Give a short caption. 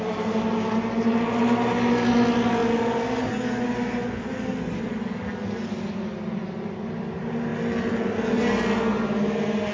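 Mini stock race cars' four-cylinder engines racing around a paved oval, a pack of several cars.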